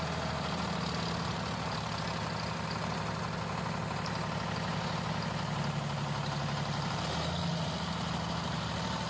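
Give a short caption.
Sonalika tractor's diesel engine running steadily, driving the hydraulics that tip a loaded trailer of wet mud.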